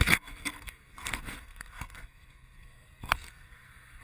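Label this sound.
snow handling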